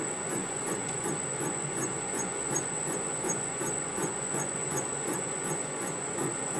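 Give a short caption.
Metal lathe running with a model engine crankshaft spinning off-centre in a jig while a narrow lathe tool turns the crankpin. A steady machine noise with a constant high-pitched whine and a fast, regular ticking over it.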